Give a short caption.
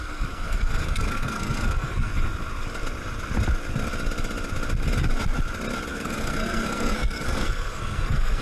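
Enduro dirt bike engine running under changing throttle, its pitch rising and falling.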